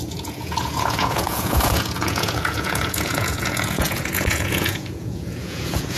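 Freshly boiled milk being poured from a pan into a ceramic mug: a steady pouring splash, with a few sharp clinks along the way.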